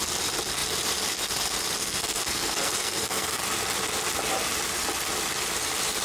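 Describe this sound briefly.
Chicken breast strips sizzling in sesame oil in a nonstick frying pan.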